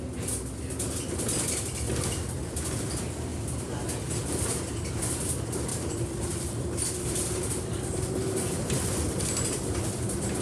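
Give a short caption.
A bus in motion: engine and road noise with frequent rattles.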